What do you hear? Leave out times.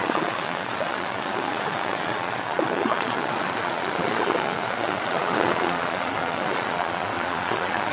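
Steady rush of river current, an even wash of water noise.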